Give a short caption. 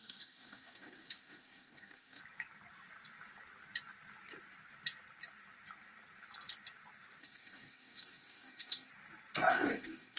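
Pakora batter deep-frying in hot oil in an aluminium karahi: a steady sizzling hiss with many small crackles and pops as more portions are dropped into the oil by hand.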